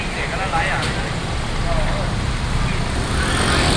Wenchang St., Banqiao Dist. - Walking in the traditional market
Walking in a small alley, Walking in the traditional market
Binaural recordings
Zoom H4n + Soundman OKM II